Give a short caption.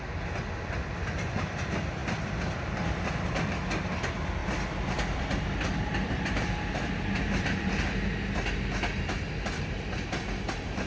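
A train running past with a steady rumble and wheels clacking over rail joints.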